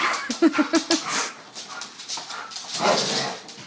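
A Labrador and a collie play-fighting, growling at each other. A quick run of short growls comes about half a second in and a rougher growl around three seconds in, with scuffling clicks in between.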